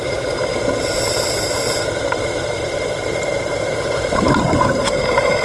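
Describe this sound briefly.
Scuba diver breathing through a regulator underwater.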